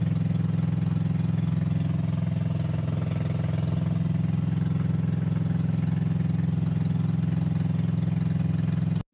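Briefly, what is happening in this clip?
Small fishing boat's engine running steadily under way, a loud even hum.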